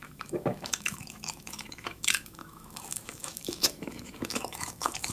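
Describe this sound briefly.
Chewing a slice of gorgonzola pizza topped with honeycomb.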